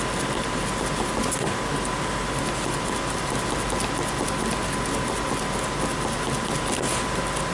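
Foam sponge dauber dabbing paint onto corrugated cardboard: faint, irregular soft taps, with two louder ones, about two seconds in and near the end, over a low hiss and a thin steady hum.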